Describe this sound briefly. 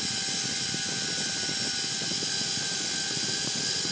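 An electric drill spinning a wire wheel brush, scrubbing rust off the rusty steel tang of an old screwdriver. A steady, loud motor whine and wire-bristle hiss that runs without a break.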